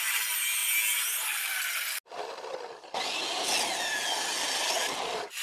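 Abrasive chop saw's cutting wheel grinding through mild-steel angle iron: a steady high-pitched whine over a hiss. The sound drops out briefly just after one and a half seconds in and changes abruptly again near the end.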